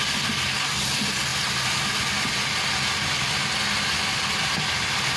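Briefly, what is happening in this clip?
Pork, king oyster mushroom and bitter gourd sizzling in a hot carbon-steel wok as they are stir-fried, with a steady low hum underneath.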